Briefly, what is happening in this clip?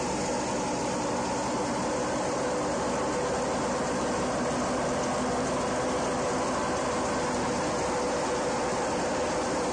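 Tractor-powered wheat thresher running.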